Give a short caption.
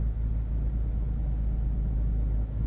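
Ram pickup's Cummins inline-six turbo-diesel with a straight-piped exhaust, heard from inside the cab while driving: a low drone that steps up and down in pitch several times.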